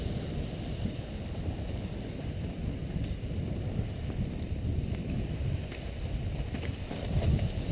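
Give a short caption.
Wind buffeting a helmet-mounted camera's microphone and a mountain bike's tyres rolling over a leaf-covered trail during a downhill run.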